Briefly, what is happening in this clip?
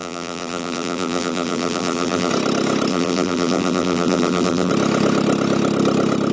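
Carburetted Nissan Z24S four-cylinder engine, with no exhaust manifold fitted, so it exhausts straight out of the open head ports.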